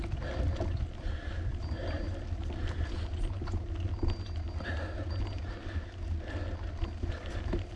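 Wind rumbling on the microphone while riding a bicycle, with a faint rhythmic sound repeating about twice a second.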